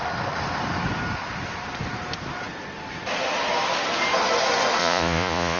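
Street traffic noise, with buses and cars on a rain-wet road. The sound turns abruptly to a brighter, steady hiss a little over three seconds in.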